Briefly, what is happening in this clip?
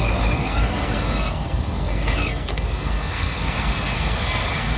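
Small electric motors and gearboxes of radio-controlled dump trucks whining as they drive through mud, the pitch rising and falling with the throttle.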